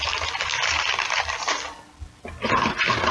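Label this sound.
plastic packaging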